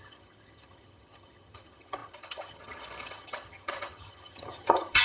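Household handling noises: light clicks, knocks and short scrapes of objects being moved, starting about one and a half seconds in, with one sharp, loud clatter about four and a half seconds in.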